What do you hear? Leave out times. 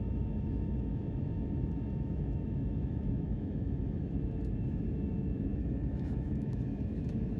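Airliner cabin noise during the climb after takeoff: a steady, loud rumble of the engines and rushing air.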